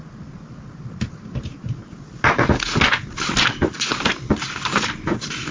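Paper crinkling and rustling in the hands, a run of quick crackly bursts that starts about two and a half seconds in.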